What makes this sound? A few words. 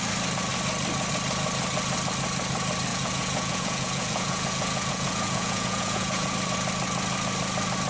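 car engine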